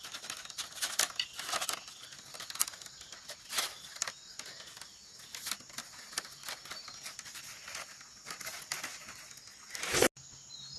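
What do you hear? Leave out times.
Irregular crackling, tearing and rustling of bamboo strips being worked by hand.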